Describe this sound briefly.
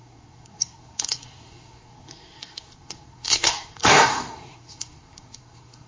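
Small metallic clicks of the Kahr CW380's steel slide and dual recoil spring assembly being handled.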